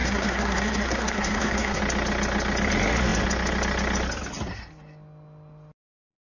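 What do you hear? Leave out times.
Tractor engine running steadily at idle.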